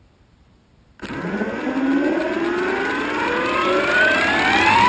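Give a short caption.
Align T-Rex 600ESP electric RC helicopter spooling up. After a quiet stretch with a few light knocks.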